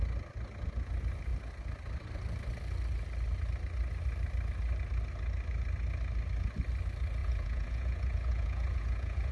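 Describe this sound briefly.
McCormick International tractor engine running steadily under load while pulling a mounted plough through the soil, growing louder as it draws near.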